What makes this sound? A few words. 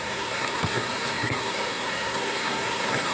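chopping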